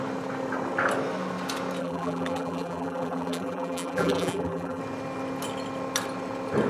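An engine running steadily, with several metal clanks and knocks from chain-slung steel sections being lifted and guided into place, the loudest about a third of the way in, just past halfway, and near the end.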